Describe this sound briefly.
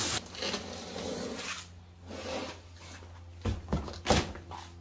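Cardboard scraping and rustling as the outer sleeve of a long shipping box is slid off.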